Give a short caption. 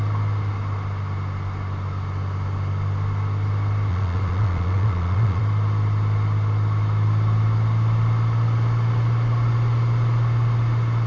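Single-engine light aircraft's piston engine and propeller droning steadily, heard from inside the cockpit on final approach.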